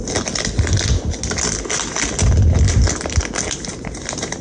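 Foil Pokémon booster-pack wrapper crinkling and crackling in the hands as it is handled and opened, with a few soft thuds about halfway through.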